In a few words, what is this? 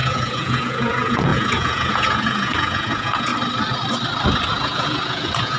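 car door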